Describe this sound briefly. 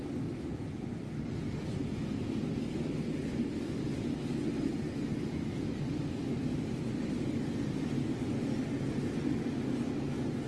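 Freight train of covered hopper wagons rolling past at a steady speed.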